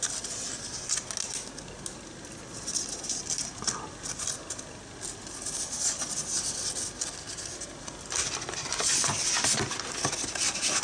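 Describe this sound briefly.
Stiff printed art cards being handled, rubbed against each other and slid into a card sleeve: a run of dry scraping and rustling with scattered small clicks and taps.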